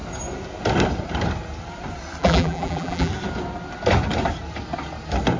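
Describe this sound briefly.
Garbage truck's Curotto-Can automated arm gripping, lifting and tipping a plastic wheeled trash cart into the carry can.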